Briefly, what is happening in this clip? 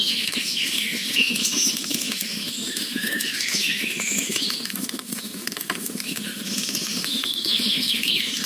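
Wood campfire crackling with many small sharp pops, with birds singing in the background.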